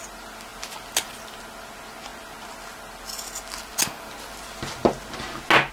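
Large dressmaking shears snipping through the seam allowance of a sewn fabric tab: a few separate quiet snips spread out, then a sharper, louder click near the end.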